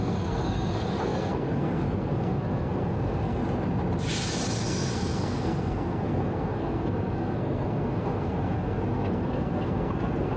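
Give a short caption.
Cab of a 060-EA electric locomotive under way: a steady rumble of wheels and running gear.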